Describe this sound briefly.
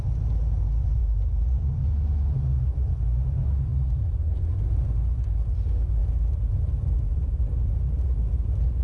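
Steady low engine and road rumble inside the cab of a GM 'OBS' (1988–98 C/K) pickup truck as it drives.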